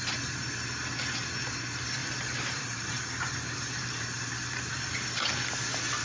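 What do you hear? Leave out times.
Cat pawing through shredded-paper bedding in a cardboard box: faint, scattered sharp rustles and clicks of paper and claws on cardboard over a steady low hum.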